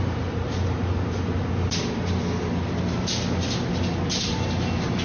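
Steady low hum of supermarket refrigerated display cases, with a few short light clicks and rustles scattered through.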